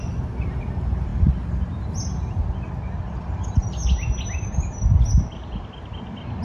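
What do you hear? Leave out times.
Birds chirping.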